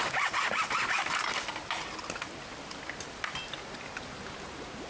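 A dense run of rapid scraping and rattling for the first couple of seconds, then quieter, with a few light clinks of plates and dishes being handled, one of them ringing briefly.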